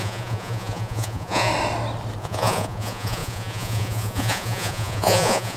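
Three short rustling, scraping sounds, the loudest near the end, over a steady low hum.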